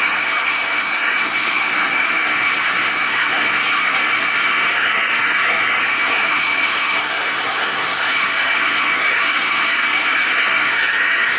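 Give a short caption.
Electric heat gun running steadily: a rush of blown air with a thin, steady high whine from its fan motor. It is aimed into the bearing housing of an aluminium motorcycle crankcase, heating the case so the bearings will go in.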